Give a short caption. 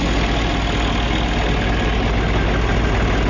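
Steady idling-engine noise under an even hiss, unchanged throughout.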